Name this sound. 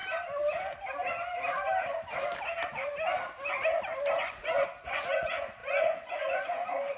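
dog pack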